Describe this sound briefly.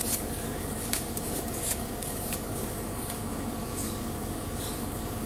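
Steady hum inside an ambulance's patient compartment.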